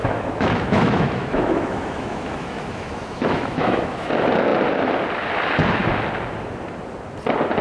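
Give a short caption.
Aerial firework shells bursting overhead.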